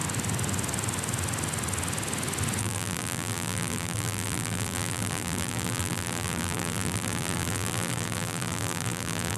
Soundscapes > Nature
Grasshoppers and crickets chirp in a field
Recorded with TASCAM DR100mk2 +rode stereo mic . Night time field grasshoppers crickets